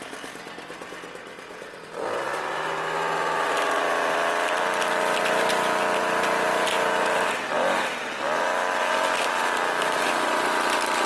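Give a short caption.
Bike-handled string trimmer (brush cutter) running and cutting grass.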